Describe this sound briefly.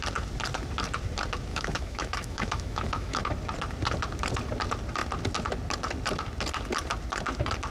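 Horse-drawn cart on the move: a continuous, fast clatter of hoof clip-clops over a steady low rumble.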